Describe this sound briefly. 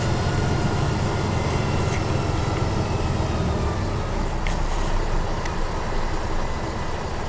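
Tatra 813 military truck's air-cooled V12 diesel running steadily under way, heard from inside the cab, with a few faint clicks from the cab.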